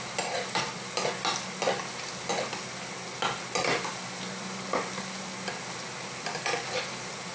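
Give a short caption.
Bottle-gourd koftas deep-frying in oil over a low flame: a faint sizzle broken by about a dozen sharp ticks and pops at irregular intervals.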